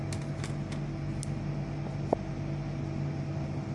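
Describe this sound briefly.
Cooling fans of a running Dell Optiplex 980 desktop with its case open, humming steadily.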